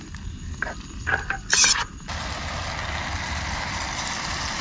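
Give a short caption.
Cooking on a portable gas camp stove: a few sharp clatters of utensils.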